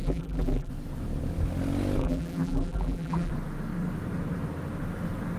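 Exhaust note of a 2010 Mazda 3 GT's 2.5-litre four-cylinder engine through a new Magnaflow muffler, heard right at the tailpipe while driving. The pitch rises briefly about two seconds in, then settles to a steady drone.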